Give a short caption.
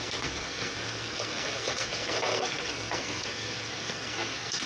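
Light handling noise from wiring up a DishTV set-top box: scattered small clicks and rustles of wire and plastic, over a steady hiss and faint low hum.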